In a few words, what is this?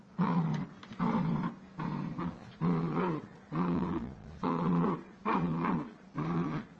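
puppy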